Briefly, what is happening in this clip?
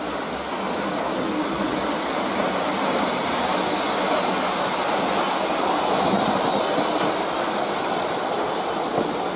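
Model trains running on a model railway layout.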